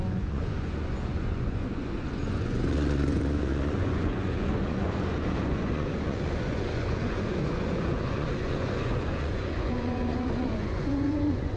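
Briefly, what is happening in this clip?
Bajaj Pulsar 220F single-cylinder motorcycle on the move: engine running under a dense, steady low rumble of wind and road noise. A voice comes in briefly a few times.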